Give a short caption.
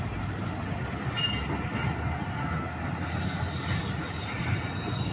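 Passenger coaches of the Business Express rolling past close by as the train gathers speed: a steady rumble and clatter of wheels on the rails.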